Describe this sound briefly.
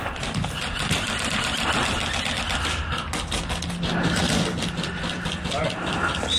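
Airsoft guns firing.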